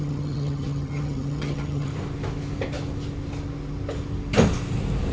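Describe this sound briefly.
Kawasaki Nippon Sharyo C751B train standing at the platform with a steady electrical hum.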